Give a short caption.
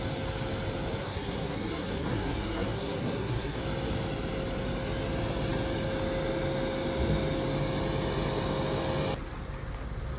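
Engines of off-road 4x4 SUVs running as they drive past, a steady drone with a held hum.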